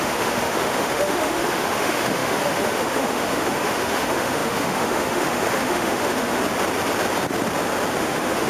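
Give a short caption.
Steady rush of river water along the hull of a moving tour boat.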